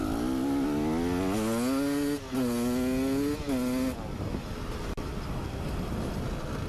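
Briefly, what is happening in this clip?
KTM EXC 300's single-cylinder two-stroke engine being ridden, its pitch climbing and falling in repeated sweeps as the rider works the throttle.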